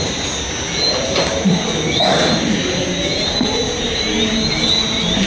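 A steady high-pitched chorus of small chirping creatures, with short chirps repeating about twice a second. Faint voices and a soft knock about three and a half seconds in are heard over it.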